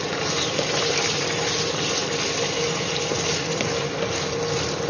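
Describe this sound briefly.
Boneless chicken pieces sizzling steadily in hot oil in a nonstick kadhai on high heat, with fine crackling throughout and a faint steady hum underneath.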